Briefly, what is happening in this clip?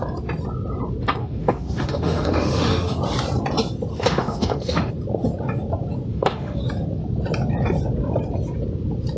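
Car engine running steadily under load while the car drives slowly over deep rutted mud, heard inside the cabin, with irregular knocks and rattles from the body and wheels.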